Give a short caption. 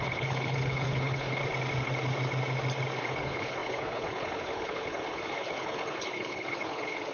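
Metal lathe facing a steel plate clamped in a four-jaw chuck: a steady hum with a high cutting tone.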